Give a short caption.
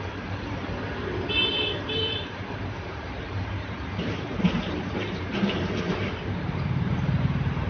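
Onions and tomatoes frying in oil in an aluminium pressure-cooker pot.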